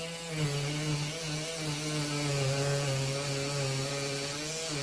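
Ryobi 4V USB Lithium power carver running steadily as its gouge bit cuts along a piece of wood at a constant depth. Its hum wavers slightly in pitch, with a hiss of cutting over it.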